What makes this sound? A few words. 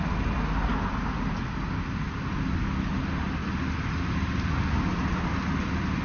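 tractor engine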